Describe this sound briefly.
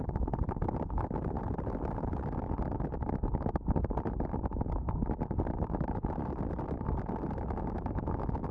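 Steady rushing of wind over an action camera's microphone on a mountain bike ridden fast, mixed with the rumble of knobby tyres rolling over a gravel dirt road.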